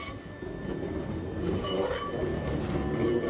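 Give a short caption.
Nankai 10000 series electric train rolling slowly over depot tracks and points, its wheels squealing on and off in high, ringing spells over a low rumble.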